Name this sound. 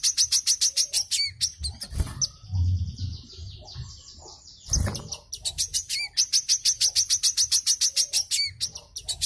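songbird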